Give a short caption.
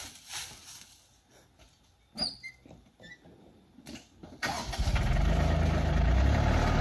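Small footsteps and knocks.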